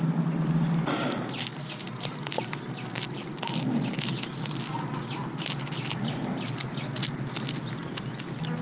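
A low steady hum stops about a second in. Then come scattered faint crackles and sharp ticks as fingers tear apart the crisp, charred skin and flesh of a whole fire-grilled fish.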